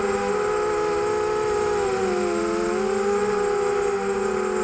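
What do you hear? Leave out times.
ZMR250 quadcopter's brushless motors and propellers whining in flight, as heard from the onboard camera.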